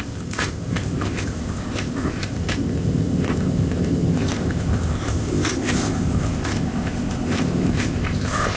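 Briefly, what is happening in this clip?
A person biting into and chewing a vanilla-frosted donut topped with crystal-like sugar sprinkles, many small crunches and clicks close to the microphone.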